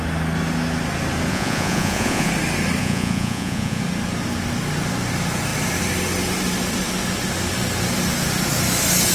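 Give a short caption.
Class 221 Super Voyager diesel-electric multiple unit departing, its underfloor diesel engines working under power as the train draws slowly away: a steady low drone with several engine tones.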